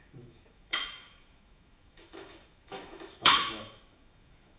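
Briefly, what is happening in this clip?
Metal spoons clinking and scraping against small glass pesto jars and plates.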